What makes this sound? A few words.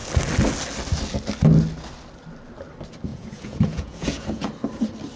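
plastic wrap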